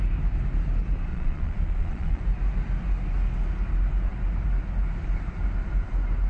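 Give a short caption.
Wind buffeting the microphone over a steady low engine rumble from boats on the water.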